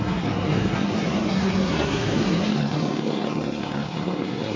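A motor vehicle's engine running close by, a steady droning hum that grows a little louder about half a second in.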